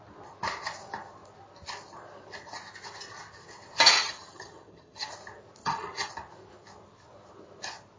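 Hand kneading cooked rice-flour dough on a stainless steel plate: soft scraping with scattered clinks and knocks of fingers and dough against the metal. The loudest knock comes about halfway through.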